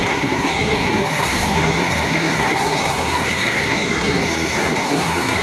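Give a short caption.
KiHa 40 diesel railcars moving slowly during shunting: the diesel engines run with a steady drone while the wheels clack over the rail joints, with some high wheel squeal at times.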